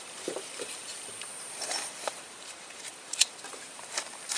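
Dry grass and pandan leaves rustling and crackling, with scattered sharp clicks and a denser crackle near the end, over a steady high insect whine.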